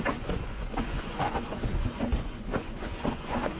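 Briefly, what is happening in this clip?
Mountain bike rattling and clattering at speed down a rough enduro trail, with constant tyre and wind rumble and irregular knocks from the frame, chain and wheels over rocks.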